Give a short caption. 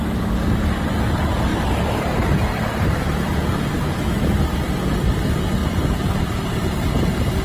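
Motorcycles riding at speed on a highway: wind rushing over an open microphone over the steady running of the engines.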